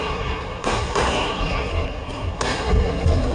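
Badminton rally: rackets striking the shuttlecock with sharp cracks, four in all, about a second apart, with footsteps thudding on the court.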